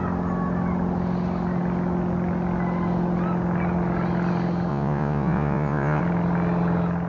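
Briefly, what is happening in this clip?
An engine running at a steady speed, one unchanging low hum, with faint bird chirps above it.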